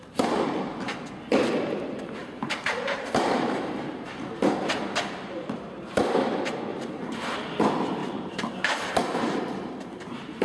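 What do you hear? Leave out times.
A tennis rally in an indoor hall.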